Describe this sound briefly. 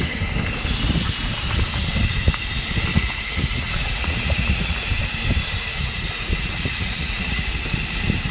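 Ride noise from a mountain bike rolling fast down a dirt singletrack: wind buffeting the camera microphone over a low rumble of tyres on dirt, with many small knocks and rattles from bumps.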